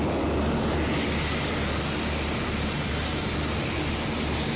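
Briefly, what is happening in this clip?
Cabin drone of a Beechcraft BE-76 Duchess's twin four-cylinder Lycoming piston engines and propellers, heard from inside the cockpit.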